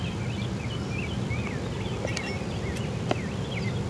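Several birds chirping in the background as short, repeated rising and falling notes, over a low steady outdoor rumble. Two faint clicks come about two and three seconds in.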